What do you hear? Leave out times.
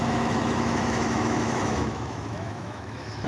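Diesel engines of a front-loader tractor and a truck-mounted hydraulic hay baling press running steadily.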